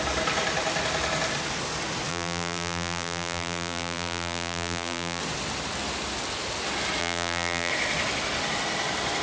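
Steady hiss of rain and wind high on an open bell tower. A faint machine hum joins in from about six and a half seconds in.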